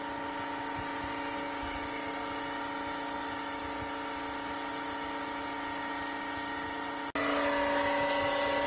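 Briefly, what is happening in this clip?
iLife EASINE W100 wet-and-dry cordless vacuum running its self-cleaning cycle in its docking station: a steady motor drone with several held tones.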